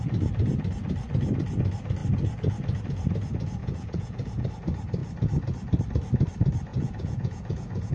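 A 4 HP Marna R1 single-cylinder inboard engine driving a 21-foot wooden boat under way, running steadily with an even, low, rapid beat.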